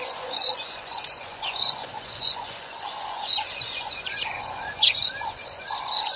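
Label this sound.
birds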